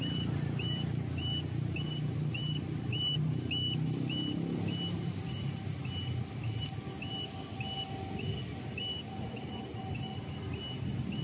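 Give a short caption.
Road traffic running past at a city intersection.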